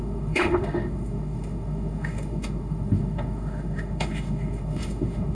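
Avocado halves handled and squeezed out over a ceramic plate: one sharp tap about half a second in, then a few faint knocks and clicks, over a steady low hum.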